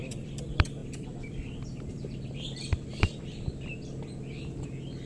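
Birds chirping and calling throughout, over a steady low hum, with a few sharp knocks, one about a second in and two close together around three seconds in.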